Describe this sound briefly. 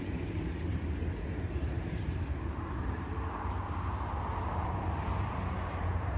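Airbus A320-family jetliner's engines on final approach.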